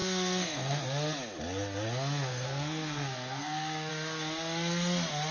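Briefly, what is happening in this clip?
Stihl MS 360 two-stroke chainsaw cutting lengthwise down a large tree trunk, its engine pitch dipping and recovering under load.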